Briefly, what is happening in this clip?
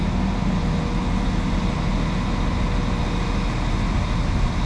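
Class 195 diesel multiple unit's underfloor diesel engines idling while the train stands at the platform: a steady low drone with a constant hum.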